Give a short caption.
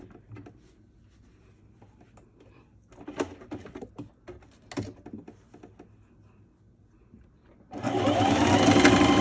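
Electric sewing machine stitching a seam in two runs.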